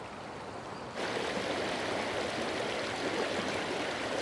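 River current rushing over a riffle, an even rush of flowing water that gets suddenly louder a little over a second in, then holds steady.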